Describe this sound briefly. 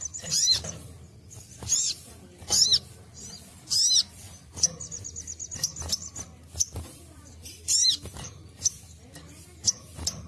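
Sunbird (sogon) singing.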